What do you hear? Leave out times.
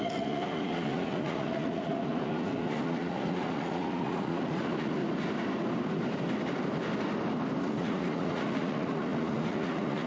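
Keikyu 1000-series electric train pulling out of an underground station: rolling wheels and traction motors whining up in pitch as it accelerates, with some wheel squeal.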